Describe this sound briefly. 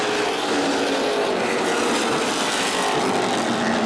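A field of NASCAR Late Model stock cars racing on a short oval, their V8 engines running loud and steady.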